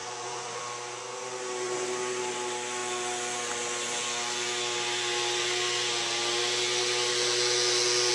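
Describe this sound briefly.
An engine running steadily, its pitch wavering slightly, under a high hiss.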